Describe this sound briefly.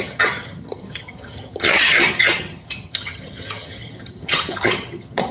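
Snails in curry being sucked out of their shells by mouth: a string of short, sharp slurps with chewing between.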